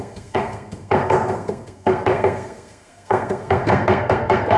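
Cleaver chopping boiled pork offal and throat cartilage on a round wooden chopping block: quick runs of sharp knocks, several a second, with a short pause about halfway through.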